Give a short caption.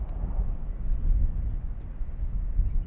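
MiG-29 fighter jet's twin turbofan engines: a low, distant rumble for most of the time.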